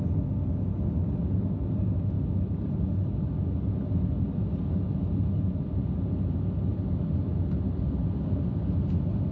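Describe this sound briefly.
Airliner's jet engines heard inside the passenger cabin during the climb after takeoff: a loud, steady low rumble with a few faint steady tones above it.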